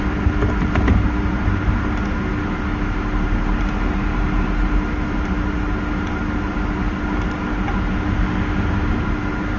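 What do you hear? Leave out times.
A steady mechanical hum with a few held tones in it, unchanging throughout.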